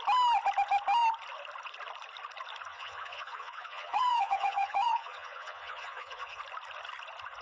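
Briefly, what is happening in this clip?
Zebra dove (perkutut Bangkok) cooing.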